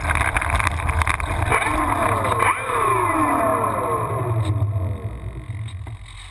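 Electric motor and propeller of a radio-controlled model plane winding down in falling whines as the plane rolls out over grass, with a low rumble from the wheels and airframe. The sound fades away over the last couple of seconds as the plane comes to rest.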